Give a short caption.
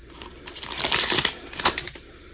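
A foil trading-card pack wrapper being torn open by hand.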